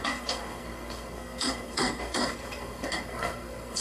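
Kitchen knife slicing through a rolled piece of food and knocking on the cutting board: a few light taps, then three louder knocks in quick succession about two seconds in, then more light taps.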